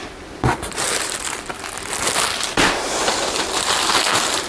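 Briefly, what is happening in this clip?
Plastic packaging crinkling and rustling as a garment bag is handled and opened.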